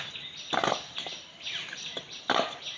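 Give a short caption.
Thick carrot and potato slices being put by hand into a steel bowl: a handful of irregular knocks and clatters.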